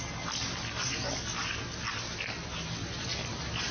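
Long-tailed macaques making short, scattered calls and rustling sounds at irregular moments, over a steady low background hum.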